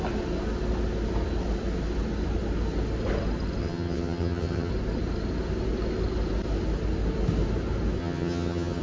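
Industrial blow molding machines running: a steady low machine drone with a faint steady hum above it and a couple of faint clicks.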